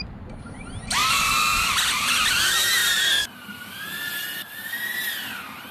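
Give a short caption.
DJI Avata FPV drone, its propellers and motors whining incredibly loud with several high pitches rising and falling with throttle.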